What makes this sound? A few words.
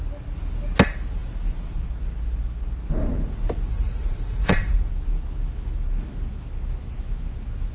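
chess piece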